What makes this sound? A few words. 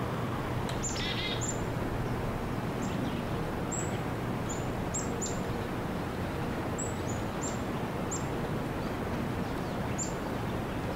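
bird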